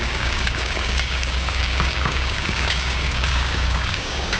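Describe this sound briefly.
Chunks of meat frying in hot oil with onions in a large kazan, the first frying stage of plov: a steady sizzle with scattered crackles and pops.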